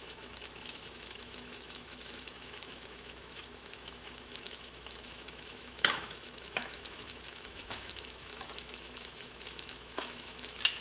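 Chicken, Marsala wine and green onions simmering in an Instant Pot's stainless inner pot on the sauté setting: a steady patter of small crackles and sizzles. A few light knocks and clinks break in, the loudest about five and a half seconds in and another near the end as the lid is handled.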